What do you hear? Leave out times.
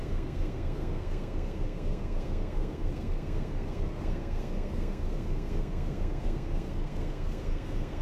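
A ship's MaK main diesel engine running steadily: a loud, even low drone with a fast, regular pulsing beat. It keeps running while the pressure on one lube-oil pressure switch is vented, so no shutdown is triggered.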